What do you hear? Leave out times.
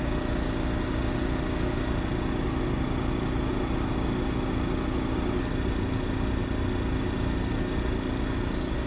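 Generator engine running steadily.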